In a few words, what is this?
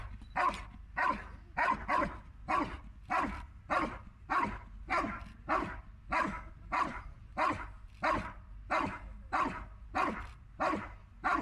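dog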